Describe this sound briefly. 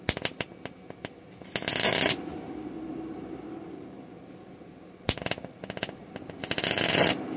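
High-voltage arc across a 1 cm spark gap between two wire electrodes, fed by a small ferrite transformer and drawing over 100 watts.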